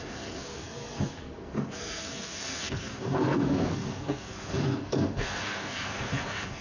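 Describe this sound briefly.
Cloth wiping down a desk top and the inside of its drawer with a steady swishing rub. Several sharp knocks and clatters come from handling the desk and drawer.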